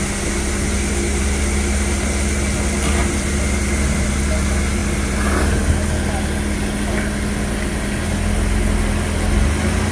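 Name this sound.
car engine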